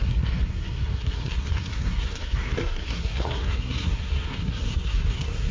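Wind rumbling on a bike-mounted action camera's microphone while cycling, a steady loud low roar mixed with tyre and road noise. A few faint clicks come from the Rubik's cube being turned.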